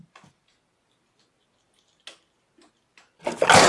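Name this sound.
falling camera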